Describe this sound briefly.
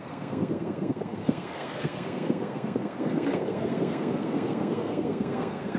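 Choppy sea waves washing and breaking against a concrete breakwater, with wind buffeting the microphone.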